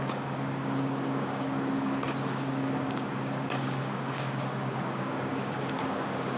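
Outdoor tennis play: one sharp pop of a tennis ball about three and a half seconds in and a few fainter taps, over a steady low hum.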